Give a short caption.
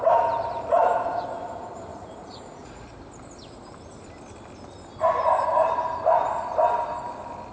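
Bark-like animal calls, several in quick succession, coming in bouts.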